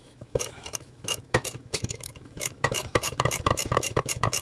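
Ratchet wrench clicking as it turns the forcing screw of a bearing puller, drawing the front bearing off the A-type overdrive annulus shaft. It is a run of sharp clicks, sparse at first and quicker and more regular after about two and a half seconds.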